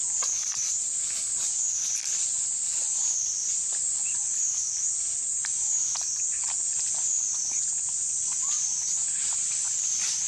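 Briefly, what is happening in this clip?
A steady high-pitched insect chorus drones throughout.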